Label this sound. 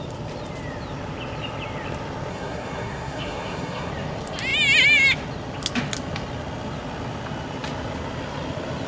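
hornbill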